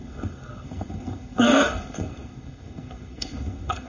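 Mostly faint room sound, broken once about one and a half seconds in by a short, stifled throat noise from a boy straining over a mouthful of very sour Skittles.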